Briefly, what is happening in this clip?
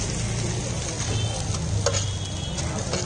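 Chaat frying and sizzling in oil on a street-stall pan.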